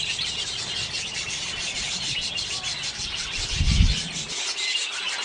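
A colony of budgerigars chattering: a steady, scratchy chorus of warbling and chirping.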